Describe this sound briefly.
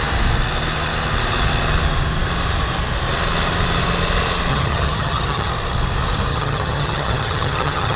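Kubota M6040SU tractor's diesel engine running steadily under load as the tractor drives through deep mud, with wind buffeting the microphone.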